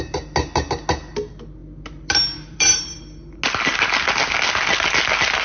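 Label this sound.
cocktail shaker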